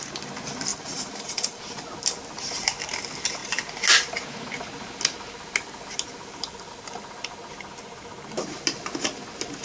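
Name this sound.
phone parts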